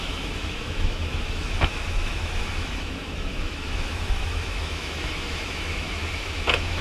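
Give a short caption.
Steady low drone of a large motor yacht running underway, mixed with rushing wind and water noise. A few sharp knocks from the camera being handled.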